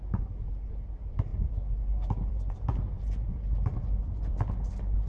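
A basketball being dribbled on an outdoor asphalt court: about six sharp bounces at an uneven pace of roughly one a second, stopping about five seconds in.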